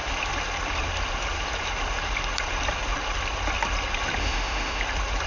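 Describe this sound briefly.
Shallow river rapids rushing over rocks, a steady wash of water with frequent short splashes and ticks scattered through it.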